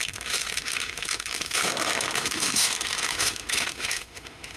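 Clear plastic packaging crinkling and rustling as hands open it and draw out a packet of labels: rapid crackles that die down near the end.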